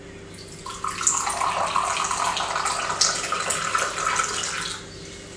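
Tea poured in a thin stream from a height into a glass cup on a saucer, splashing and filling for about four seconds before stopping abruptly.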